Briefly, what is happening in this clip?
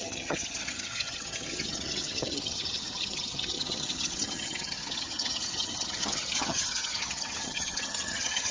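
Spring water running and splashing, getting steadily louder as it is approached, with a few short knocks over the flow.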